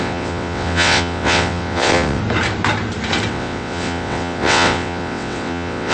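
A spoon knocking and scraping against a plastic tub of honey garlic sauce as chicken drumsticks are turned in it. About six separate knocks, the loudest about one and a half seconds in.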